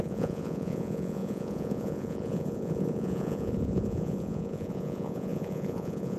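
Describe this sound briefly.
Steady rumble of wind and handling noise on a handheld phone's microphone during a brisk walk.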